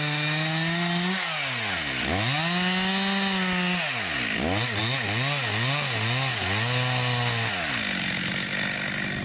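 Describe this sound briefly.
Stihl MS 361 two-stroke chainsaw cutting wood. Its engine speed wavers up and down under load and drops back several times.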